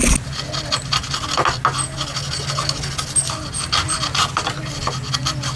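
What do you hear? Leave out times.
Hand chisel paring and scraping wood out of a slot in a timber block: scratchy cutting strokes with sharp clicks and taps.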